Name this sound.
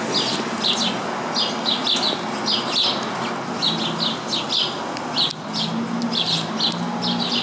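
sparrow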